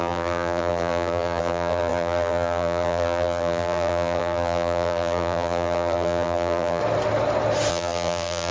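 Horizontal boring mill running steadily, its boring bar machining the bore of a steel jacking-station block, with a steady mid-pitched tone over a pulsing low hum. A hissier edge joins near the end.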